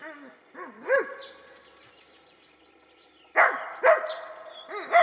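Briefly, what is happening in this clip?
Dog barking up into the trees at a squirrel (squirrel barking, as in tree-barking hunting).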